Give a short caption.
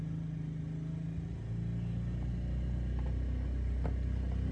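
Boat's outboard motor running steadily while cruising.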